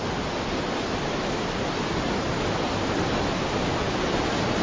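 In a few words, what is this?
floodwater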